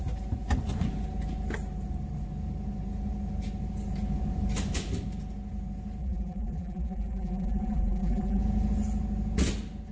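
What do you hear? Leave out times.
Forklift running with a steady hum.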